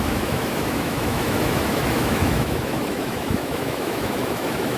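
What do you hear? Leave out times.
River rapids rushing steadily over rocks.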